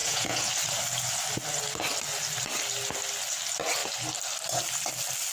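Freshly added chopped onions sizzling in hot oil in a pan, a steady frying hiss with scattered sharp crackles and clicks.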